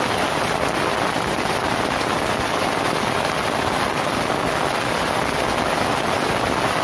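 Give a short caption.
Steady, dense rain falling on a thatched roof of lontar (palmyra palm) leaves, an even patter of countless drops with no lulls.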